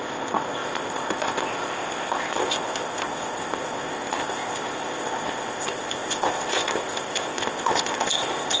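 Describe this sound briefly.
Tennis balls being hit with rackets and bouncing on a hard court during a rally.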